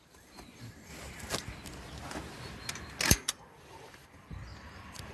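Camera handling noise over a faint outdoor background: scattered clicks and knocks, the sharpest and loudest about three seconds in. No engine is running yet.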